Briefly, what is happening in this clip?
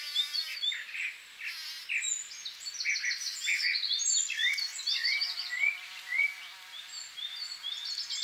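Songbirds singing over one another: short high chirps and repeated notes.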